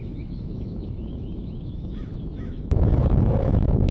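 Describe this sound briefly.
Wind rumbling and buffeting on the microphone in open desert.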